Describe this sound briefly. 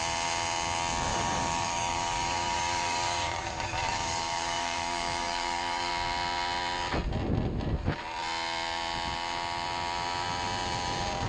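Custom GT90 two-stroke motorized-bicycle engine with case-reed induction, Project X cylinder and MZ65 expansion pipe, running under load while riding.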